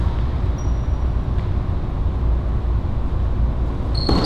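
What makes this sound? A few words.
sneaker squeak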